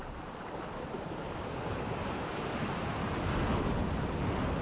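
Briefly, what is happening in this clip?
Ocean surf breaking and churning around a camera held in the shore break, with wind on the microphone.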